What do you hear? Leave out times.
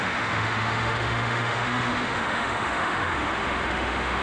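Motor-vehicle engine idling with a steady low hum, under a constant wash of street traffic noise.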